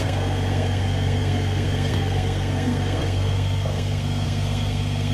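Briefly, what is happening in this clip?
Engine idling steadily with an even low hum.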